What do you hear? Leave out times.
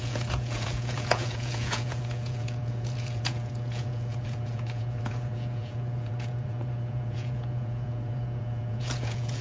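Crinkling and rustling with scattered sharp clicks and knocks, typical of kitchen prep such as packaging being handled, over a steady low hum.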